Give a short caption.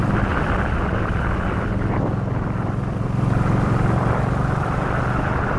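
Yamaha XV1100 Virago's air-cooled V-twin engine running under way, its note rising and falling several times as the throttle changes, with wind rushing over the microphone.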